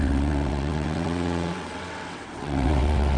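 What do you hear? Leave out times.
Fiat Grande Punto 1.4's four-cylinder petrol engine heard from inside the cabin. It runs low and steady while the car waits and rolls through junctions.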